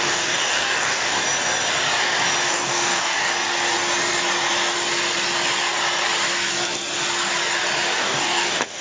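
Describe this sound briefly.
Henry cylinder vacuum cleaner running steadily, a constant motor hum with a steady whine in it, while its floor tool is pushed over a wooden floor. A few brief clicks come through.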